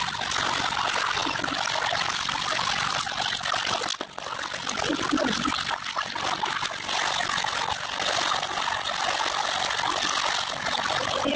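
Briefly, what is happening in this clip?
Water flowing in a shallow current, a steady trickling rush: pond water being let out by pump, with a few brief louder moments.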